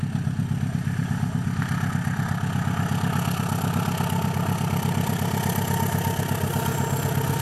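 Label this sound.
diesel locomotive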